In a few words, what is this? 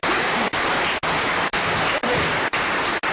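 static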